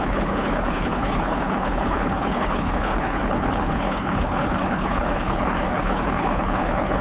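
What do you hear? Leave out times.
Ford 5610's 4.2-litre four-cylinder diesel engine idling steadily, heard close up.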